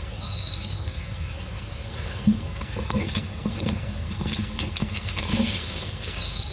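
Two high-pitched squeaks, each dropping slightly in pitch and then holding for about half a second, one about half a second in and one near the end, over soft crinkling and tapping from young macaques handling a plastic wrapper.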